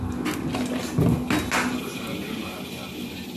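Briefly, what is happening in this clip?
A scattered series of light clicks and taps of spoons and containers on a frying pan as seasonings are added to raw meat strips.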